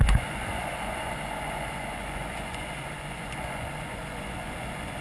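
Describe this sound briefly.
Steady aircraft engine noise.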